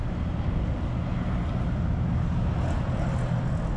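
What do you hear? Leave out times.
A vehicle's engine running steadily: a constant low hum with an even rushing noise over it.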